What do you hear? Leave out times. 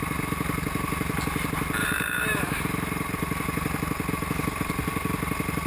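Motocross bike engine idling steadily.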